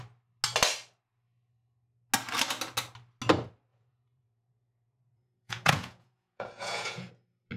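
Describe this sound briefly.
Short, separate kitchen handling noises.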